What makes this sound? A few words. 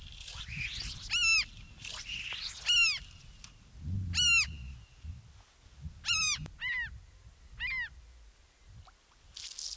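bird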